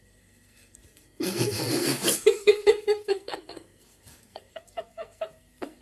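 A person laughing in quick rhythmic bursts, starting suddenly with a loud breathy burst about a second in, pausing briefly, then laughing again in short pulses.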